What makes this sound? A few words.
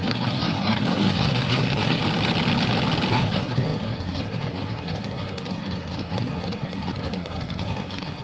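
tractor engine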